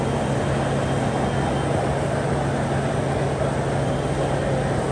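Steady background noise of an industrial machinery exhibition hall: an even roar with a constant low hum and no distinct events.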